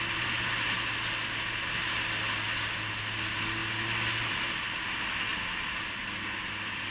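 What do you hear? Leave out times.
Motorcycle engine running steadily while riding along a road, under a continuous rush of wind and road noise.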